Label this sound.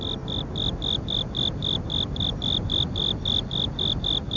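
cricket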